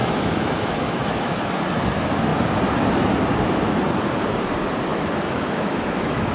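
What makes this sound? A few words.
ocean waves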